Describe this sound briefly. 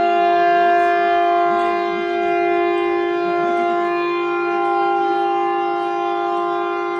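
Air raid siren sounding one steady, loud tone during a public siren test. The tone holds its pitch.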